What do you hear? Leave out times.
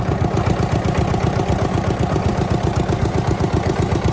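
An old Yanmar single-cylinder diesel engine running with slow, separate beats.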